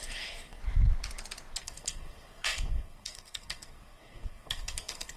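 Typing on a computer keyboard: short bunches of key clicks with pauses between them, and a few dull low thumps among them.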